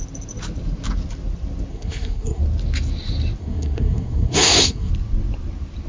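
A feral kitten hisses once, a short breathy burst of about half a second a little past the middle, a defensive warning. Faint clicks and scrapes of a finger and small claws on the concrete floor come and go around it.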